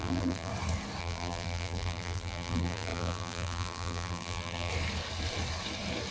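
Shalgam palak curry sizzling quietly in its released ghee in a pot, with a few soft scrapes of a wooden spatula as it is scooped out into a bowl.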